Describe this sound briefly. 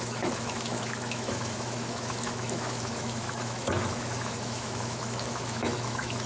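A wooden spoon stirring thick chili in a metal pot on a gas burner, over a steady hiss of the pot cooking. The spoon scrapes and knocks against the pot a few times.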